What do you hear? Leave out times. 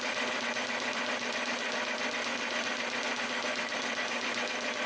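Metal lathe running under power while a boring bar cuts the bore of a sleeve: a steady mechanical whir with a low hum and a high gear-like whine.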